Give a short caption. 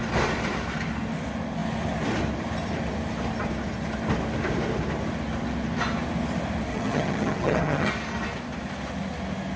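Diesel engines of a Caterpillar excavator and a skid-steer loader running steadily while a building is demolished.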